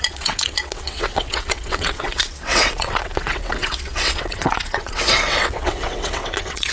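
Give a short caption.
Close-miked chewing and biting, with wet mouth smacks, as mouthfuls of rice and braised meat are eaten, mixed with chopsticks clicking and scraping against a ceramic bowl. A steady low hum runs underneath.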